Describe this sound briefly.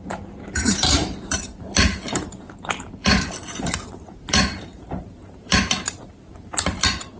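Close-miked chewing of a chicken momo.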